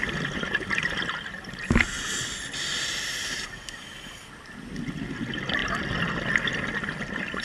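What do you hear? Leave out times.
Scuba diver breathing through an open-circuit regulator underwater.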